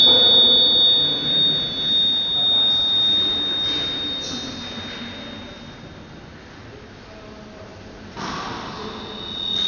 Cesena FC, Italia - sound demapping
grafic EQ and feedback in bad acoustic situation
Province of Forlì-Cesena, Italy, 31 August 2012